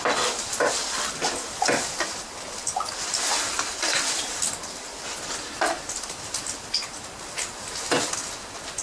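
Hand spatula spreading body filler over a car door's metal edge: light scrapes with scattered sharp clicks and taps, about one every second or two.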